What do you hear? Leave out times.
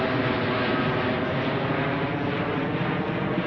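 Jet airliner climbing out overhead after takeoff: steady jet engine noise full of layered tones, slowly getting quieter as the plane moves away.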